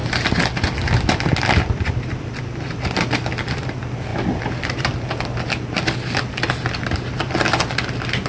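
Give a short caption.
Small clear plastic bags crinkling faintly in irregular crackles as small hands handle them and slip tea bags inside.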